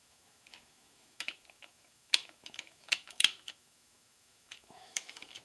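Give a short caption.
Ratchet wrench clicking in short, irregular runs as the bolts locking the milling machine's head are tightened, with pauses between strokes.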